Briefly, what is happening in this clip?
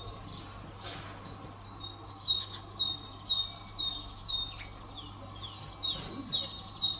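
House sparrows chirping.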